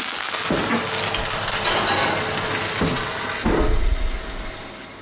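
Freshly seared chicken breast sizzling in a hot heavy-based pan as it goes into the oven, with a couple of sharp clicks of metal and a low thump about three and a half seconds in as the oven door shuts; the sizzle then fades away.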